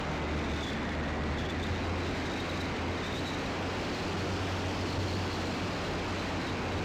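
The electric motor and propeller of an RC glider running steadily, heard from a camera mounted on the plane, buried in a loud, near-clipping rush of wind on the microphone. A faint high whine sits above a low hum.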